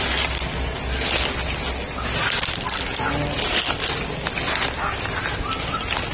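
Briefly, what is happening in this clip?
Rustling and crunching in grass.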